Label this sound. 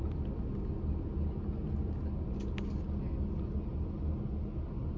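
bus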